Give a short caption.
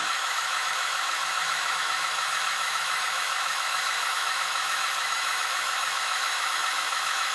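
Sound of a TGK2 'Kaluga' diesel shunting locomotive: a steady hissing engine noise.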